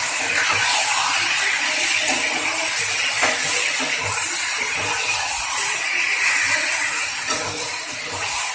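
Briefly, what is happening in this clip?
Marinated chicken liver and onions sizzling in hot oil in a kadhai while a metal spatula stirs and scrapes the pan.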